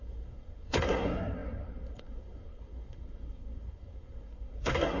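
Two shots from a Manurhin MR-73 revolver being test-fired into a bullet trap, about four seconds apart, each ringing on in the enclosed firing booth. This is the factory's function and sight-setting test fire.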